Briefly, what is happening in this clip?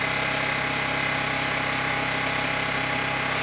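A portable generator's engine running at a steady speed, an unchanging hum.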